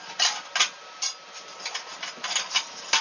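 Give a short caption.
MIG welder arc crackling and hissing steadily with a hum through two welds on steam pipe bends.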